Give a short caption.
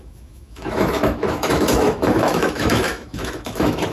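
Small toys and odds and ends being rummaged through and picked out of a plastic storage bin.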